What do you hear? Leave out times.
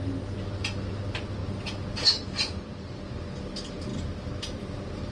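Scattered metallic clinks and ticks of a spanner and nut bolts against the steel frame of a display rack as the bolts at its base are tightened.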